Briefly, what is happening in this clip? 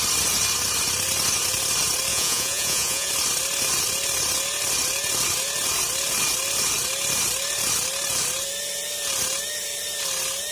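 Cordless drill spinning a cylinder hone inside an engine cylinder bore, the hone's stones grinding against the bore wall.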